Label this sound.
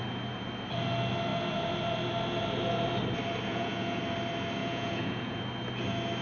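CNC router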